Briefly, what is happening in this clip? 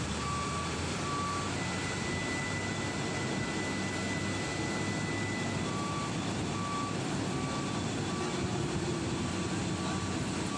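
Heavy diesel machinery, a wheel loader and excavators, running steadily while a reversing alarm beeps at a regular pace.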